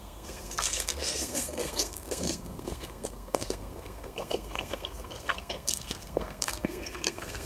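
A person eating instant noodles: slurping noodles off a fork and chewing, with many small wet mouth clicks.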